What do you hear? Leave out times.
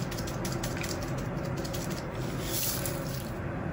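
Quick, irregular light clicks and crinkles, coming in clusters with short pauses, from a plastic piping bag being squeezed to drizzle melted chocolate, over a steady low hum.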